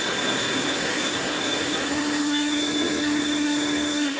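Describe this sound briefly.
Kenwood food processor motor running steadily, puréeing thick pea and cannellini bean hummus.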